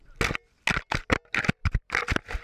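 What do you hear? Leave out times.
A camera tumbling and bouncing over the ground before coming to rest in leaf litter.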